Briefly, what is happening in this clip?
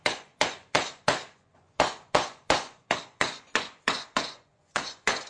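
Hammering on a wooden mortise-and-tenon frame, driving the tenons home into their mortises.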